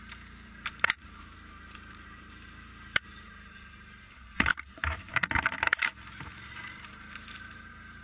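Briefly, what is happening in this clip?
ATV engine running as the quad is ridden through deep snow, its note rising and falling with the throttle.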